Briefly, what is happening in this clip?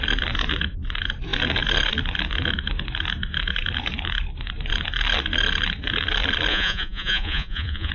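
Car driving over a rough, patchy road, heard from inside the cabin: a steady low road and engine rumble under a dense, fast rattle from loose parts shaking over the bumps.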